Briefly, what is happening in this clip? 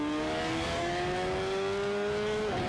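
Onboard sound of a Honda CBR1000RR (SC77) inline-four accelerating hard at full throttle down a straight.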